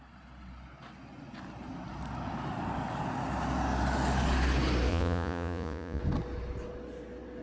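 A flatbed light truck approaching and driving past, its engine and tyre noise swelling to a peak about four and a half seconds in and then fading away. Two brief thumps come about a second after it passes.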